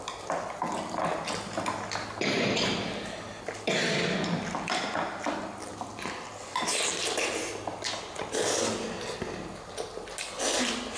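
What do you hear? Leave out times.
Utensils clinking and scraping against bowls as instant noodles are eaten in a hurry, with irregular eating noises.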